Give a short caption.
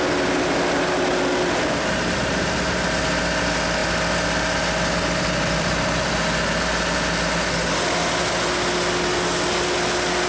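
A LOVOL combine harvester's diesel engine runs steadily, with its reversible radiator fan working: a strong rush of air over the engine note.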